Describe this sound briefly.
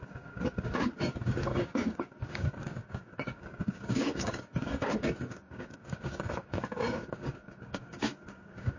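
Chef's knife cutting through raw peeled sweet potato and knocking on a wooden cutting board.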